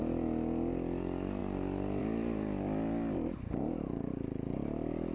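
Yamaha YZ250FX dirt bike's single-cylinder four-stroke engine revving up and down in surges under load on a steep climb. The revs dip sharply for a moment about three and a half seconds in, then pick up again.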